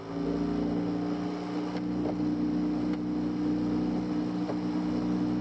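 Small fishing boat's engine throttling up just after the start, then running steadily at an even pitch as the boat gets under way.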